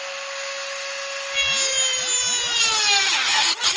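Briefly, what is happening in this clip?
Dremel rotary tool with a metal cut-off wheel grinding into a metal T-nut blank: loud grinding, with the motor's high whine dipping in pitch each time the wheel bites.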